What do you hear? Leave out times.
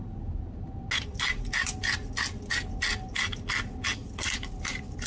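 A pepper mill being twisted over raw steaks.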